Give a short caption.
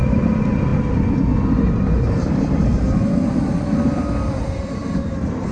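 CAT 953K track loader working, its diesel engine running steadily with a heavy low rumble and faint whining tones over it.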